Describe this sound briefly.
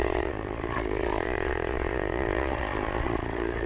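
Pit bike's small single-cylinder engine revving hard while ridden along a rough trail, its pitch dropping and climbing again several times as the throttle is rolled off and back on, with knocks and rattles from the bike over the bumps.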